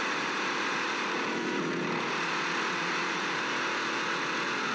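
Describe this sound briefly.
A car's engine and road noise heard from inside the cabin while driving.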